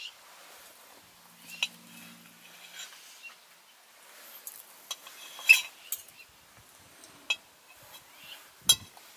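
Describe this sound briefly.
A handful of sharp clinks and clicks of cups and cutlery being handled close to the microphone, scattered unevenly.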